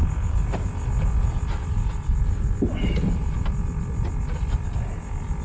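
Steady low rumble of wind on the microphone in the open air, with a few faint light knocks and a brief faint sound about two and a half seconds in.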